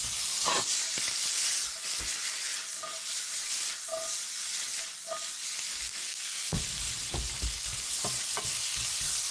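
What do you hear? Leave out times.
Food sizzling in hot oil in a frying pan.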